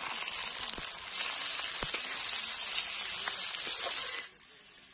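Sliced onions sizzling in hot mustard oil in a steel kadhai, a steady high hiss, with a metal spatula clicking against the pan a couple of times. The sizzle cuts off suddenly about four and a half seconds in.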